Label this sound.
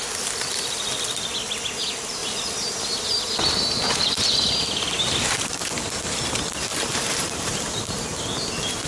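campfire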